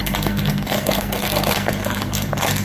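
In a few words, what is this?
plastic bag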